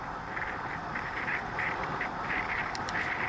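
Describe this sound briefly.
Wind rushing over an action camera's microphone and tyre noise from a bicycle gathering speed on a paved road, with scattered light rattles and clicks.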